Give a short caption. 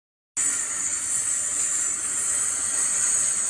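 Gas cutting torch hissing steadily as its flame burns through steel fittings on a truck chassis.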